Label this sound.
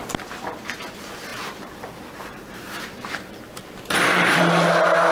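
stick blender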